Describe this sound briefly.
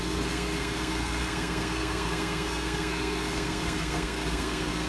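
Branson 4520C tractor's diesel engine running steadily under load, driving a rotary mower through the PTO in economy PTO mode.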